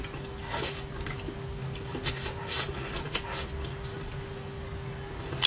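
Eating sounds at close range: chewing and mouth smacks with a few scattered sharp clicks, the loudest a little before the end, over a steady low hum.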